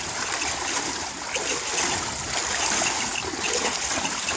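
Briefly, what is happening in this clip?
A pair of oxen pulling a wooden cart through shallow floodwater: continuous sloshing and splashing of water around the hooves and wheels, with irregular louder splashes.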